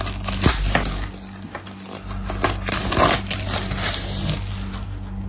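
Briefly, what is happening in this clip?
Paper-and-cardboard packaging of an Apple Pencil being opened by hand.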